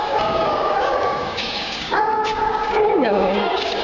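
Several dogs whining and barking together, with long held whines and a falling call about three seconds in.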